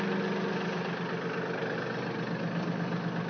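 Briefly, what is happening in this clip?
Diesel engine of a Mahindra 1526 compact tractor running steadily.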